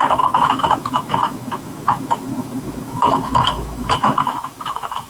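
Computer keyboard typing: faint, irregular keystrokes that thin out near the end.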